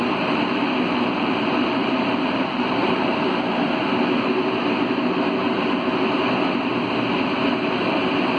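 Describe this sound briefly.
CAF NS-07 rubber-tyred metro train running at speed through a tunnel, heard from inside the car: a loud, steady running noise that holds without change.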